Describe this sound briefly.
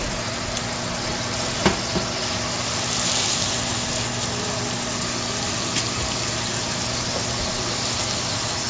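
A steady low hum.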